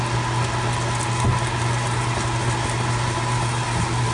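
Steady low electrical hum with a single light click about one and a half seconds in.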